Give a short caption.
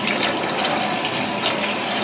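Tap water running steadily into a stainless steel sink and bowl, splashing over raw cuttlefish tentacles as they are rinsed by hand, with a few small knocks.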